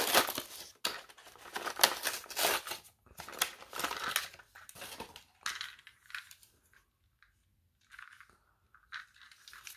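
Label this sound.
cardboard packaging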